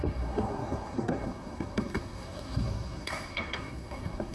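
Scattered sharp plastic clicks and taps as push-pin fasteners holding a car's fender liner to the bumper fascia are worked out, with a quick cluster of clicks a little over three seconds in.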